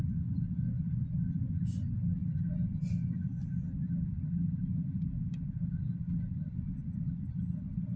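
Diesel freight locomotive running, a steady low engine rumble. A faint, rapid, high-pitched ticking starts near the end.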